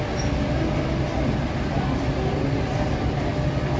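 Steady low rumble and hum of a busy metro station passage.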